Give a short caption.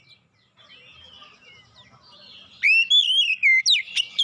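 A male Oriental magpie-robin singing.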